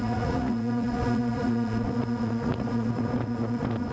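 DJI Phantom quadcopter's electric motors and propellers humming at a steady pitch, as picked up by the drone's onboard camera in flight.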